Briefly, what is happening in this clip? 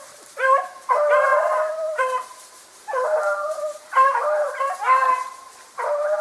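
Beagles baying on the track of a snowshoe hare: drawn-out, ringing hound bays in repeated bursts, more than one dog giving voice at once, with brief gaps between volleys.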